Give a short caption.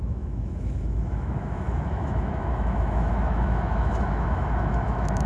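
Hokkaido Shinkansen bullet train at speed, heard from inside the passenger cabin. In the tunnel there is a loud, steady roar.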